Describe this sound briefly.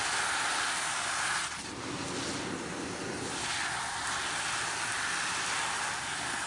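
Tap water running into a sink full of suds and over a soapy sponge held under the stream.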